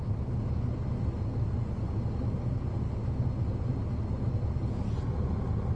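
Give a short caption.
Caterpillar C13 ACERT diesel engine of a NABI 40-SFW transit bus, heard from inside at the rear of the bus, running with a steady low rumble.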